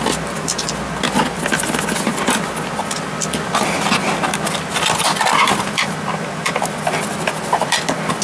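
Scattered light clicks and taps of a plastic multimeter case and its small self-tapping screws being handled as the case is taken apart, with a small cluster of taps about four and a half seconds in.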